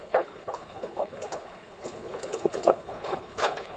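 Water lapping and trickling against a slow-moving sailboat's bow: an irregular patter of small splashes and ticks.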